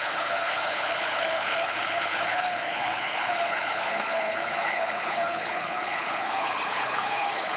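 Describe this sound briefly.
Valtra T160 tractor's diesel engine working under load, pulling a Kühne KRT-6 short disc harrow through tilled soil.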